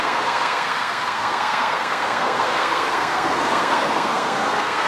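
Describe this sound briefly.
Jet engine noise from a twin-engine airliner rolling along the runway.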